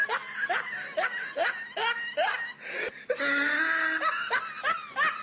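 Laughter: a run of short falling 'ha' sounds, about two or three a second, broken a little after halfway by a longer, drawn-out high cry before the laughing picks up again.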